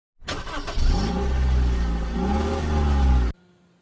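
An engine revving loudly with a deep bass rumble, its pitch rising and falling twice, starting suddenly about half a second in and cutting off abruptly near the end.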